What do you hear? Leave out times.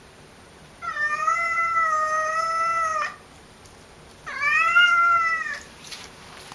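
Domestic cat meowing loudly at a closed door: three long, drawn-out meows.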